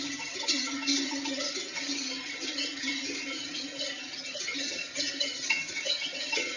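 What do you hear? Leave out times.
Many cowbells clanking and ringing continuously as a herd of grazing cattle moves, the bells at several different pitches overlapping in a constant jangle.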